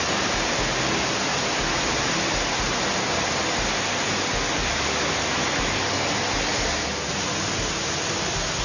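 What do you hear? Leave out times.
Steady, even rushing noise with no distinct events.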